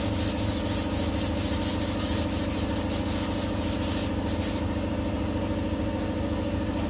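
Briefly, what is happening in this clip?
Hand sanding of body filler on a car's rear quarter panel: sandpaper on a block rubbed rapidly back and forth in long runs, with a few short breaks. A steady low hum runs underneath.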